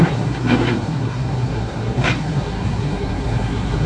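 Heavy diesel engine running steadily. Three short sharp noises sound over it, the loudest a little over two seconds in.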